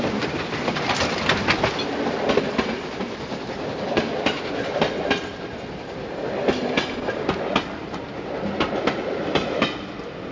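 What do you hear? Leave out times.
A steam train approaching and passing close by.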